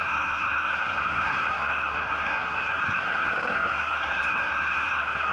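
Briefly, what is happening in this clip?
A Sierra 4200 metal baler and a grapple material handler running steadily, a constant machine whine over a low hum.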